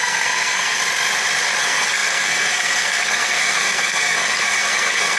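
Countertop food processor motor running at full speed with a steady whine as its blade chops sheets of nori, cutting off suddenly at the end.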